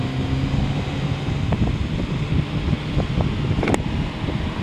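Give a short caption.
Motorcycle engine running under way, its pitch rising and falling gently with speed, under heavy wind rumble on the microphone.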